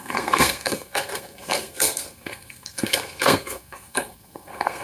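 Spiral-bound paper floss-organizer cards and their bundles of embroidery floss being handled and flipped: a series of short, irregular rustles and crinkles, the sharpest about two seconds in and again about three and a half seconds in.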